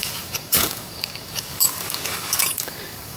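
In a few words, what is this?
ferro rod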